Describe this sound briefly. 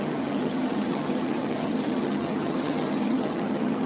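Shinkansen bullet train running alongside a station platform: a loud, steady rushing noise with a faint low hum beneath it.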